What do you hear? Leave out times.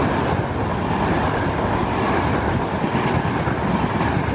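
Intercity passenger train passing through a station at speed.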